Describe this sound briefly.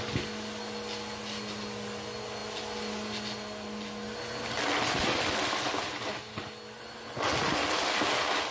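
Bissell upright vacuum cleaner running over carpet.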